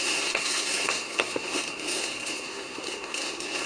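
A clear plastic bag crinkling and rustling as it is handled and unwrapped. There are a few sharp crackles in the first second and a half, and it grows softer toward the end.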